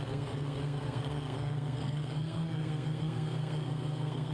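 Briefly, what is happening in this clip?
XAircraft X650 V8 multirotor's electric motors and propellers humming steadily in flight, heard close up from its onboard camera. The pitch wavers slightly now and then as the throttle shifts.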